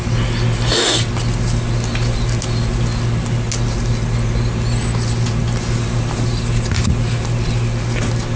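A stack of trading cards being flipped and slid through by hand: a soft swish about a second in and a few faint card clicks, over a steady low hum.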